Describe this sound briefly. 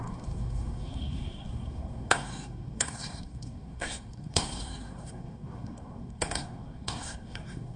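Metal spoon stirring egg and potato curry in a stainless steel pan, clinking sharply against the pan at irregular intervals over a faint sizzle of the simmering gravy.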